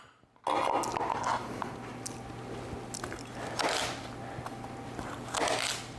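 Chef's knife slicing through a bundle of baby carrots and striking a plastic cutting board: three crunchy cuts about two seconds apart, with lighter knife taps between, over a steady low hum.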